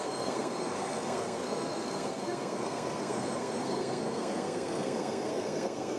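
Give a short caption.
Hammer model jet turbine running on a test stand: a loud steady jet roar with a high-pitched turbine whine.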